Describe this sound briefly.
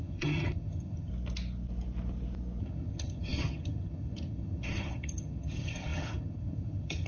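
Silicone spatula stirring cake batter in a stone-coated frying pan: soft scrapes and scattered clicks.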